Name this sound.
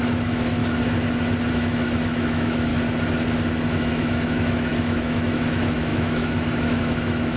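locomotive engine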